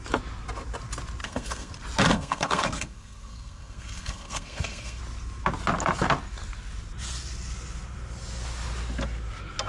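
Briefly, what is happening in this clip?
Hands and tools working around a car battery in an engine bay: scattered clicks, taps and knocks of plastic covers and metal tools being handled.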